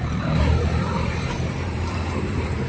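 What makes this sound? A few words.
vehicle engine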